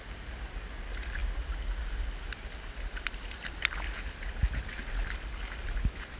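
Water splashing and sloshing as a small fish is scooped into a landing net, over scattered pattering of raindrops on the river surface. Low rumble of handling on the phone's microphone, with a couple of low knocks near the end.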